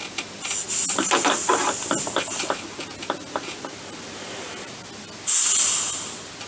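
Clicks and rattles of a hand-held leak-test pressure gauge and its hose being handled on an AM6 moped engine, then, about five and a half seconds in, a sudden short hiss of air let out that fades over about a second.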